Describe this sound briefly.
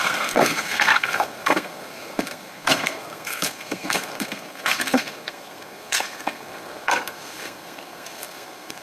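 A knife chopping on a wooden cutting board.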